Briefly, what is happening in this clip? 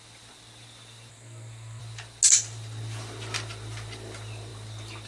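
A series of short, sharp clicks and taps.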